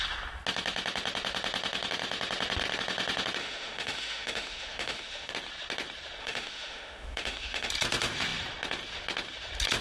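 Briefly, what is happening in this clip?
Tripod-mounted spade-grip heavy machine gun firing.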